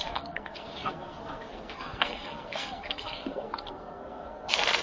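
Water splashing and sloshing as a hooked striped bass flounders at the surface beside a landing net, with small scattered splashes; about four and a half seconds in, a louder burst of splashing begins.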